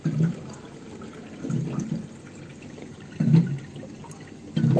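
Bottled-water dispenser drawing water. The big bottle gives four low glugs about a second and a half apart.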